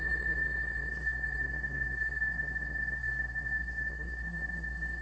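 A struck meditation bell rings out as a single high, clear tone that slowly fades, over a low steady hum. It marks the end of a guided meditation.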